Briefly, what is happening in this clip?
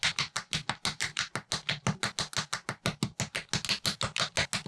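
Plastic building bricks and plates clicking and snapping together by hand.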